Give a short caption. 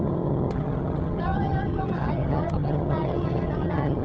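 Motorcycle engine running as the bike rides along.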